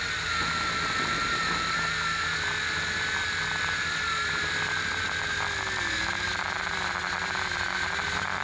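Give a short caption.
Electric motor and propeller whine of a small radio-controlled aircraft, recorded close up by its onboard camera. The pitch dips and rises as the throttle changes, over a steady rushing noise.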